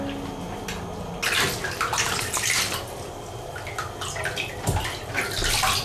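Water splashing and dripping in a plastic basin as a kitten is washed, hands scooping and rubbing water over its wet fur. The splashes come unevenly, loudest from about one and a half to three seconds in and again near the end.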